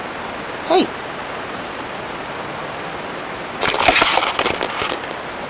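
Steady hiss from a low-quality webcam microphone. About three and a half seconds in comes a second-long burst of crackling and clicking, handling noise as the camera is moved and turned around.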